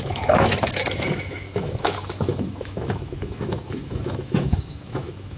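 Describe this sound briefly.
Scattered dull knocks and thuds.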